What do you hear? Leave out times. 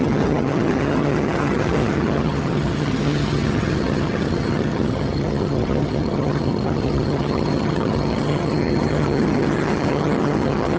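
Ocean surf breaking and washing up a sand beach, mixed with heavy wind buffeting on the microphone.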